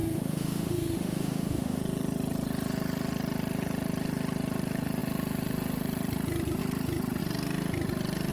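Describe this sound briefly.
John Deere 110 garden tractor's single-cylinder engine running steadily through an upright exhaust stack as the tractor is driven.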